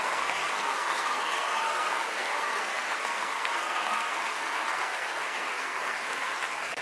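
Theatre audience applauding steadily, with a few scattered cheers over the clapping; the applause slowly dies down.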